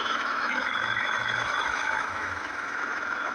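Motorcycle riding along a road: steady engine, road and wind noise.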